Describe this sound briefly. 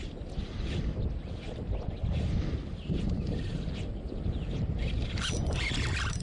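Wind buffeting the microphone in a steady low rumble.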